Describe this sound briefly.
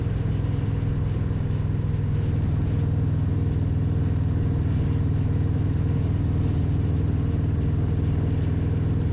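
Harley-Davidson Road Glide Special's Milwaukee-Eight 114 V-twin running steadily under way through a Vance & Hines Power Duals header and Cobra Neighbor Hater slip-on mufflers.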